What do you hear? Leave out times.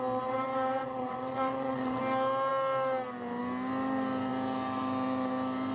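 Snowmobile engine running at high revs through deep powder.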